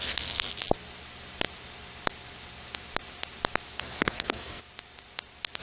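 Irregular clicks and pops over a faint steady hiss and low hum: the surface noise of an old silent-film transfer with no soundtrack of its own.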